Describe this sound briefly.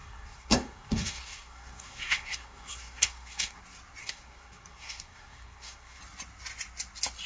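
Kitchen knife cutting a cucumber lengthwise on a plastic cutting board and scraping out its seeds: crisp slicing and scraping ticks with scattered knocks of the blade on the board.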